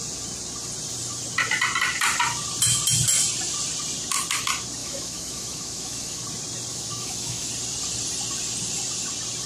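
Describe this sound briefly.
A hand screwdriver working the screws of a corded electric drill's plastic housing, with faint scrapes and ticks over a steady hiss.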